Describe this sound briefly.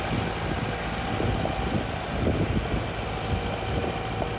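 Yanmar EF725T tractor's diesel engine running steadily while working a field with a plow, with a few short knocks along the way.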